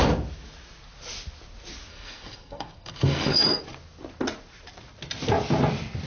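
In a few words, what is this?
door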